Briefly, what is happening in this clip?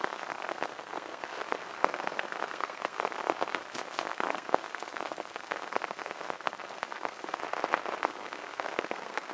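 Steady hiss of rain with many sharp crackles and pops from burning fatwood tinder.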